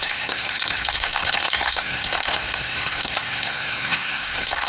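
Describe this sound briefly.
Chef's knife chopping green and red bell peppers on a wooden cutting board: rapid, irregular knife strikes against the board, in quick runs with short pauses.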